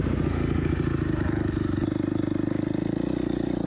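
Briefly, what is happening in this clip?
Dirt bike engine being ridden hard, heard close up from a camera on the bike: the pitch rises and falls over and over with throttle and gear changes.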